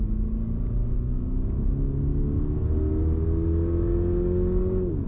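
Toyota GR86's 2.4-litre flat-four engine pulling in gear, its pitch climbing steadily, then dropping sharply near the end as the six-speed automatic shifts up.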